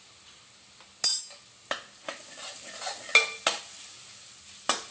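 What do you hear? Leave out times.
Vegetables sizzling in a metal kadai while a perforated metal spatula stirs them, knocking and scraping against the pan.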